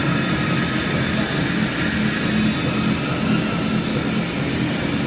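Snack pellet production line running steadily: the motors and rollers of the dough-sheeting and cutting machines give a constant machine hum, with one brief light click near the end.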